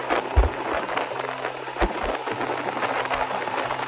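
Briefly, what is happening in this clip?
Wind noise crackling and buffeting on the microphone of a moving Royal Enfield Himalayan motorcycle, with occasional low thumps. Underneath is the faint steady hum of the bike's single-cylinder engine at cruising speed.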